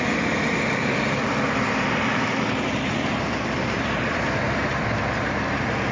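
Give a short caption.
Shantui SD16 crawler bulldozer's diesel engine running steadily as the dozer pushes soil and brush, with a constant low drone.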